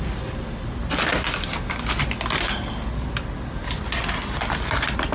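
Paper food packaging crinkling and rustling in several short bursts as it is handled.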